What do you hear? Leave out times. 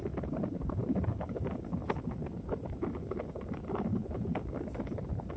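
Steady low rumbling noise with a dense, fine crackle running through it, from a continuous sleep-aid noise track.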